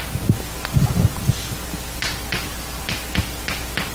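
Chalk clicking and tapping against a chalkboard while writing: an irregular string of faint, sharp clicks.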